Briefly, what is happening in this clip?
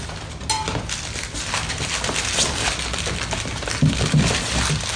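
Five-week-old labradoodle puppies playing: an uneven run of light clicks, clatter and knocks from paws on a hard floor, toys being pushed about and metal cans hanging on cords being bumped.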